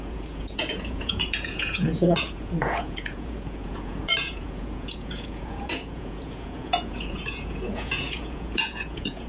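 Spoons and forks clinking and scraping against plates and a serving pot during a meal, in scattered irregular clinks.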